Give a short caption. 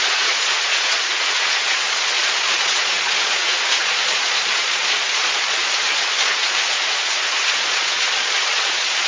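Steady rain falling: an even hiss full of separate drop hits, with no change in strength.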